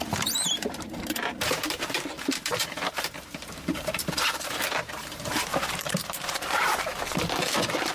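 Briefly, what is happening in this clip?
Clicks, knocks and rustling of a person moving about and handling things in a small wooden shelter.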